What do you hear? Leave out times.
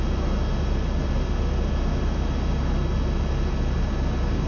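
Helicopter in flight: a loud, steady drone of engine and rotor, with a few faint steady high whines over it.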